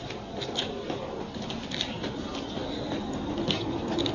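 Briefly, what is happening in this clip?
Close-up eating sounds of people eating rice and fish curry by hand: chewing, wet mouth clicks and the soft squish of rice being mixed with the fingers, with scattered small clicks.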